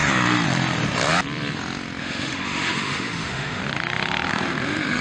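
Motocross dirt bike engines revving up and down as bikes race on the track. The loud engine sound cuts off suddenly just under one and a half seconds in, and a quieter engine runs on after it.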